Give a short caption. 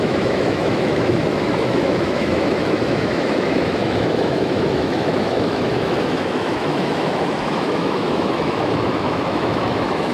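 Small mountain brook rushing and splashing over boulders at close range, a steady loud wash of water.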